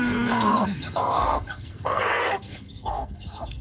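Mother hen clucking in a run of short clucks, opening with a longer call that falls in pitch, while her chicks peep with many small high cheeps that fall in pitch.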